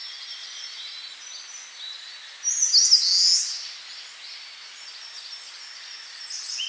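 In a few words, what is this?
bird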